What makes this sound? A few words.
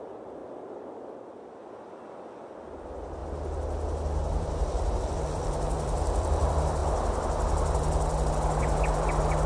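wind and rain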